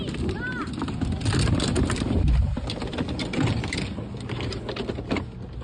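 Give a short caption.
Wind buffeting the microphone of a phone carried on a moving golf cart, a rough low rumble that swells and fades, with scattered knocks and rattles from the cart and from handling the phone.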